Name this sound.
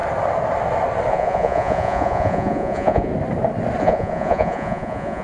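truck engine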